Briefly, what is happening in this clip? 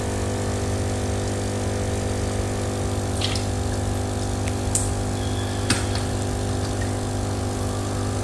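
Aquarium pump humming steadily, a low electric buzz with a string of overtones.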